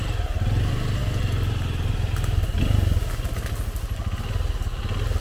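Trail motorcycle engine running at low revs, with a short rev about two and a half seconds in.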